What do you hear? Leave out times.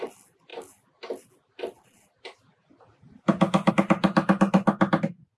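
Welding on a car's replacement rear side panel.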